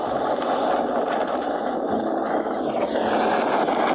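Steady wind and road noise of a motorcycle ride at speed, with the engine running underneath.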